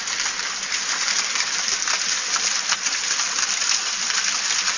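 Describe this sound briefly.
A small waterfall trickling and splashing down a rock face onto stones, a steady, hissing patter.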